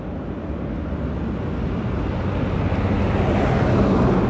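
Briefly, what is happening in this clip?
Traffic ambience: two vehicles pass by one after the other, each a rush of tyre and engine noise that swells and fades.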